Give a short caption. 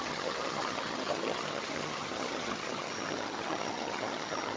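Shallow rocky stream flowing steadily.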